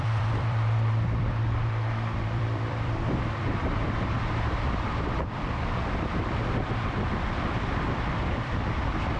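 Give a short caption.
Flexible-shaft rotary tool running steadily with a low hum while its sanding drum and burr grind into a cork decoy body.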